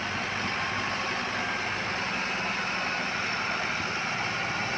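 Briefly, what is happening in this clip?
Diesel farm tractor engine running steadily, growing louder as the tractor comes close.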